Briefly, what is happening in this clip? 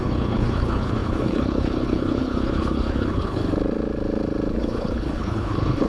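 Adventure motorcycle engine running under way on a dirt forest track, its note shifting up and down with the throttle.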